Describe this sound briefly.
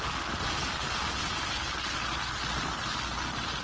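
Blizzard wind buffeting the microphone.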